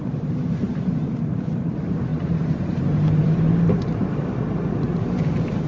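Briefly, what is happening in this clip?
Car driving on a mountain road.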